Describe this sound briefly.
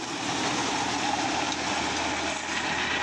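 Sonalika DI Supreme tractor's diesel engine running steadily as it drives a rotavator tilling soil.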